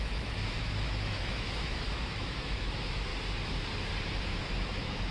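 Heavy rain pouring steadily, a dense, even hiss with a low rumble beneath it.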